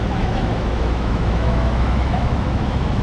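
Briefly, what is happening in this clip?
Busy city street ambience: steady traffic noise from passing cars and buses, voices of passers-by, and a fountain splashing.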